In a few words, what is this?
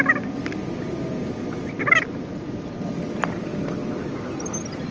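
animal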